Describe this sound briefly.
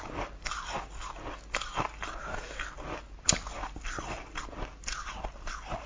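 Close-miked crunching and chewing of mouthfuls of powdery, snow-like ice, a dense, continuous crackle of crisp bites.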